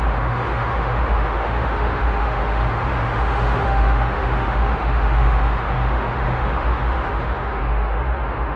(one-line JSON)
{"title": "Schlossufer, Düsseldorf, Deutschland - Düsseldorf, Rheinufertunnel", "date": "2012-11-19 13:45:00", "description": "Inside the Rheinufertunnel, an underearth traffic tunnel. The sound of the passing by traffic reverbing in the tunnel tube.\nThis recording is part of the exhibition project - sonic states\nsoundmap nrw - topographic field recordings, social ambiences and art placess", "latitude": "51.23", "longitude": "6.77", "altitude": "33", "timezone": "Europe/Berlin"}